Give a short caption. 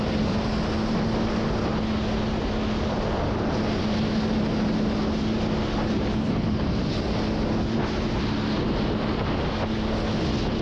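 Personal watercraft engine running steadily at cruising speed, a constant drone that holds its pitch throughout, under a rushing noise of wind on the microphone and water against the hull.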